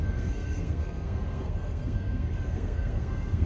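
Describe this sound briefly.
Double-stack intermodal freight train rolling past close by: a steady low rumble, with a faint steady high-pitched tone over it.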